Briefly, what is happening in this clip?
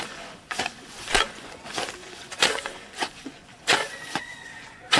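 Hoe blades chopping into grassy soil.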